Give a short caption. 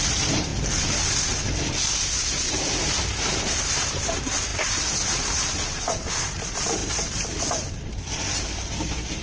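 Aluminium foil crinkling and rustling as it is folded and scrunched by hand around a piece of meat, with irregular crackles throughout.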